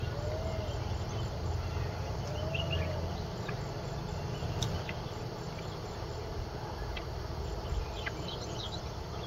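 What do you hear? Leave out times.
Crickets chirping faintly in a steady, fast pulsing trill, with short bird chirps now and then and a few sharp clicks.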